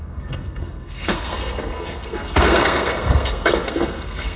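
Bill acceptor with stacker being picked up and turned over by hand, its plastic housing knocking and rattling on the table a few times, the loudest knock about two and a half seconds in.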